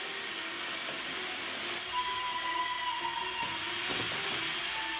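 Steady hiss of gas pouring from a pipe vent into a room.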